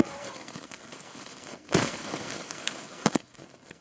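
Handling noise: a sharp knock near the start, a loud rustling burst about two seconds in, and a quick double knock a little after three seconds, over a steady hiss.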